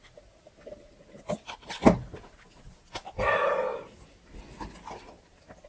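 A person handling and drinking from a plastic cup: a few faint clicks and knocks, and a short breathy noise lasting about half a second a little past the middle.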